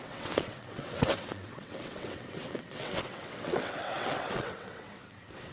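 Outdoor background noise broken by a few sharp clicks and knocks, the strongest about a second in.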